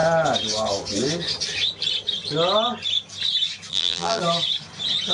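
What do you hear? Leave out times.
A roomful of budgerigars chattering and chirping continuously. Over it, a man's voice makes about five drawn-out wordless sounds that rise and fall in pitch.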